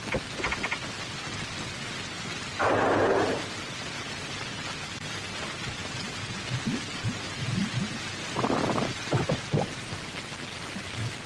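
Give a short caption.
Heavy rain falling steadily, with crackles of thunder.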